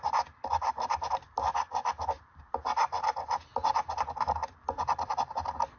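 A metal coin scraping the latex coating off a lottery scratch-off ticket in runs of quick back-and-forth strokes, with a few brief pauses.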